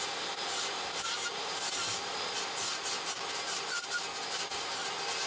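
Table saw running with its blade cutting pallet wood, trimming the corners off a panel in short passes to round it into a disc. The sound is steady throughout and stops abruptly at the end.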